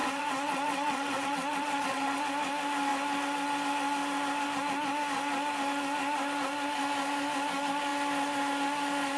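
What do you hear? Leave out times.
Blendy Go 3 portable blender running steadily, blending fruit with milk, a loud even motor whine.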